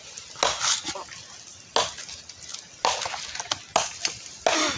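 Sharp chopping knocks, five loud ones roughly a second apart with fainter taps between, as from a knife striking down onto wood.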